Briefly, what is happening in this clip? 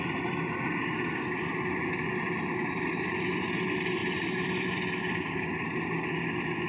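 Rice combine harvester's engine and threshing machinery running steadily while cutting rice: a constant drone with a steady hum.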